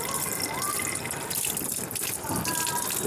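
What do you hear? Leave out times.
Water from an outdoor tap running and splashing over a parakeet held under it, with a steady patter of drops.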